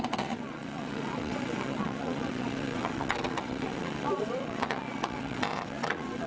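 Small engine of a hydraulic rescue-tool power pack running steadily, with a few sharp cracks as hydraulic cutters bite through the boot lid's hinges and struts of a car.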